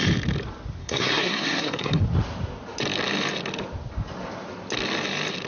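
Air blown by mouth through a clear plastic hose into a dishwasher's adjustable water-level pressure switch, in several puffs of about two seconds each with a sharp click at each break. The blowing stands in for water pressure to test whether the switch trips at the full level.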